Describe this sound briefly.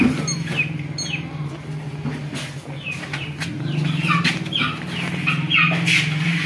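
Many short, high-pitched chirping calls, each falling in pitch, repeating throughout over a steady low hum.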